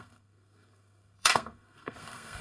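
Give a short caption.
Small clicks and taps of a screwdriver and the plastic handle shell of a rotary hammer as the handle is unscrewed and taken off the housing.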